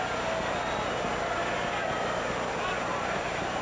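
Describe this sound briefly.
Steady low murmur of a ballpark crowd, with indistinct voices from the stands.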